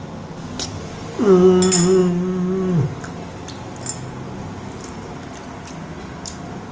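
Metal fork clinking and tapping against a bowl in a few sharp clicks while mixing a chicken salad. A little under one and a half seconds in, a pitched voice-like hum sounds for about a second and a half, dropping at the start and then held level; it is the loudest sound.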